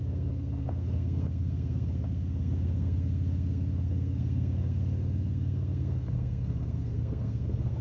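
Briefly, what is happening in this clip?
Motorcycle engine running under way, its low note rising and falling several times with the throttle.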